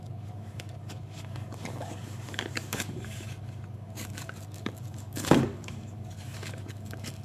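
Scattered scrapes, crinkles and light knocks from handling a cardboard parcel wrapped in packing tape and plastic film as it is opened, with one louder sharp sound about five and a half seconds in.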